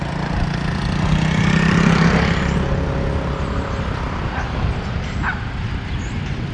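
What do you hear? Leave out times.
A motor scooter passes close by.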